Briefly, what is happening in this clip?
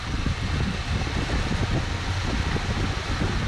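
1972 Chevelle wagon's engine running at a steady idle, a continuous low hum with an even pulse.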